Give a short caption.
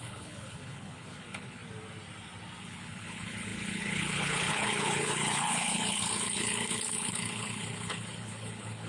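Motor vehicle engines running, their sound swelling and fading several times.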